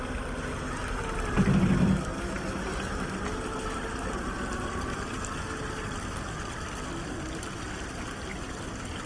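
Steady rush of stream water over rock, with the faint whine of the RC crawler trucks' electric motors and gears rising and falling under it. A short low thump about one and a half seconds in is the loudest sound.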